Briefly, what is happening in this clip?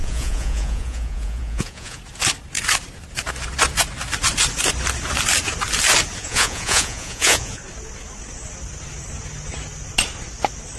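Sharp knocks of a machete-type blade striking a whole husked coconut to crack its shell, in irregular runs of strikes. A steady high-pitched whine runs behind for much of it.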